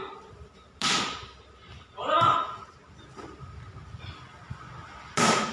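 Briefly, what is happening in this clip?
A ball kicked hard several times.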